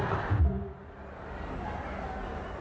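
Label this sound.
thump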